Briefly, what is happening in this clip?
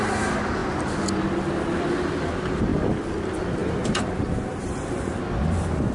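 Car engine idling steadily.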